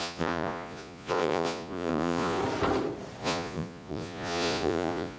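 Things being handled and set down on a workbench: a run of knocks, scrapes and rustling, with a sharp knock about a second in.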